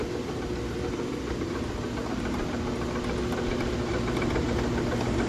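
Frantom 18-inch rock saw running just after being switched on: a steady motor-and-blade hum with two held tones under a dense whirring noise, growing slightly louder.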